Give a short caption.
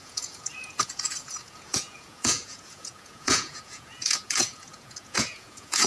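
Machete blade chopping into a rotten tree trunk.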